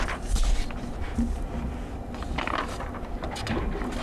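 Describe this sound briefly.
Sheets of legal-pad paper rustling as they are handled and moved across a desk, in several short bursts, with a couple of dull knocks as the pad is set down.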